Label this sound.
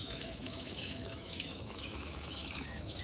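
hose water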